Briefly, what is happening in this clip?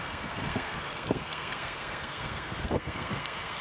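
Boeing 787-8 jet engines idling on the taxiway, a steady whine over a low rumble, with strong gusty wind buffeting the microphone.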